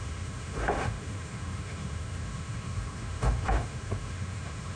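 Chef's knife chopping peeled potato on a wooden cutting board: a sharp knock about a second in, then two more close together near three and a half seconds. Under it, a steady sizzle of chicken browning in a lidded pot on the stove.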